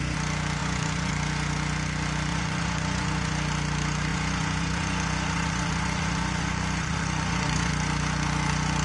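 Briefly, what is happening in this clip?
The 196 cc Kohler single-cylinder engine of a rear-tine tiller running steadily under load as its tines churn garden soil. It grows gradually louder.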